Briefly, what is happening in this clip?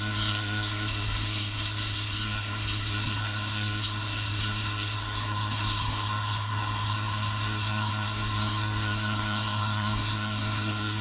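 Brushless electric motor and propeller of an Apprentice S 15e RC airplane running in flight, a steady whine over a hiss of rushing air.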